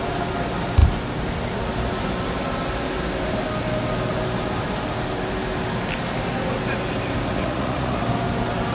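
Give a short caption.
Steady hum of a large roofed ballpark's interior, with faint distant voices of players warming up on the field.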